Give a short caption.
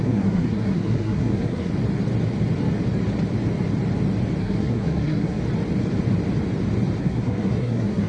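Steady, even cabin noise of a Boeing 737 jetliner on final approach, the engine drone and rushing air heard from inside the cabin as it descends low over the runway just before touchdown.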